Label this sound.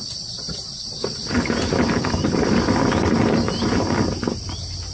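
insects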